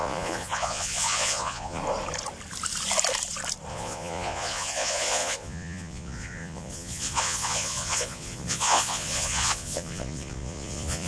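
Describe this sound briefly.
Hands sloshing and squeezing through gritty muddy water in a basin, in repeated splashy strokes.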